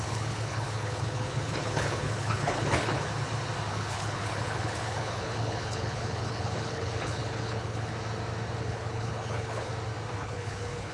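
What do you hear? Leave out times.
Hitachi EX200 hydraulic excavator's diesel engine running steadily at a distance, with a faint whining tone that comes and goes.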